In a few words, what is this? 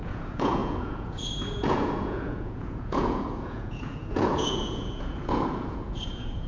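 tennis ball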